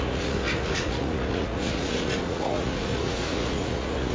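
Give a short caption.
Meeting-room ambience.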